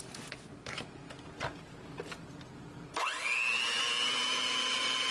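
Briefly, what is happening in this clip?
A few light knocks.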